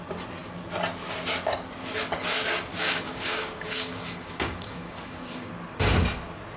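Hand scraping pizza dough around the inside of a stainless-steel mixing bowl: a run of short, dry rasping strokes. A single heavy thump follows about five and a half seconds in.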